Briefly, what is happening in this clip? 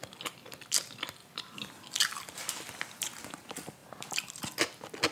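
Close-miked chewing and crunching of a grilled hot pepper cheese sub with kettle-style potato chips inside: irregular crisp crunches and wet mouth clicks.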